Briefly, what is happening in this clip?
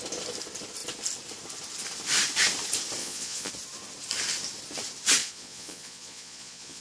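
Water poured from a plastic bottle pattering and splashing onto a freshly waxed car panel as it beads and runs off.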